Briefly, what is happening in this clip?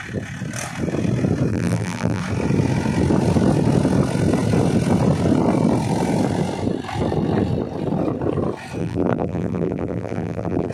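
Mahindra 475 DI tractor's four-cylinder diesel engine working under load as the tractor on cage wheels climbs out of a flooded paddy field; the engine note swells and dips several times.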